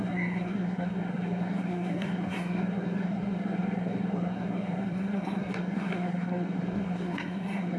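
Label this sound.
knife chopping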